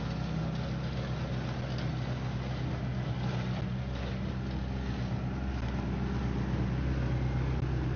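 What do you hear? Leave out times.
Kubota compact tractor engine running steadily while it mows grass with a rear-mounted rotary mower.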